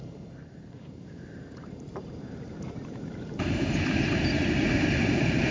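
Steady outdoor rumble, low at first, stepping up suddenly about three and a half seconds in to a much louder, fuller steady noise with a faint hum in it.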